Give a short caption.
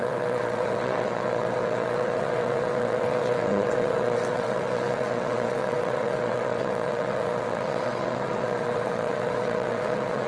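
Steady electric hum and whir of the running water flow-visualization table, holding a constant mid-pitched tone throughout.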